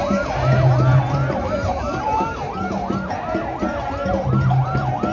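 Vehicle siren sounding a fast yelp, its pitch sweeping up and down about three times a second, over the noise of a large crowd.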